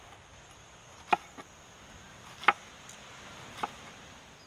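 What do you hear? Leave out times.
Knife chopping green capsicum on a wooden cutting board.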